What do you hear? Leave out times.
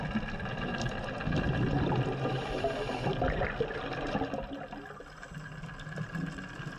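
Underwater sound of a scuba diver's breathing.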